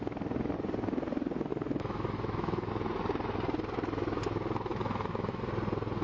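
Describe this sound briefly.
Steady, loud drone of a V-22 Osprey tiltrotor's rotors and engines as it hovers and flies low over the sea.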